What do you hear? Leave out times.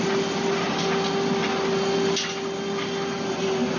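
Feed mixer wagon running while it discharges feed, with a steady mechanical whine and scattered clicks and rattles from the machine.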